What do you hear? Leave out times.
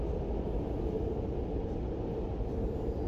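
MTR Tuen Ma Line C-train electric multiple unit pulling out of the platform. Its traction motors whine, rising in pitch as it gathers speed.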